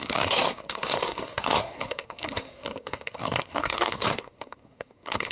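Crinkling of a plastic chip bag of Flamin' Hot Funyuns being handled and turned over, in irregular rustles, with a brief pause about four and a half seconds in.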